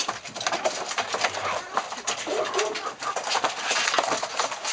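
Chickens feeding on released winged hoppers: soft, low calls from the hens over a dense run of sharp clicks and rustling.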